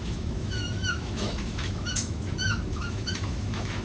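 Dry-erase marker squeaking on a whiteboard as lines are drawn: several short, high squeaks, with a few scratchy strokes between them.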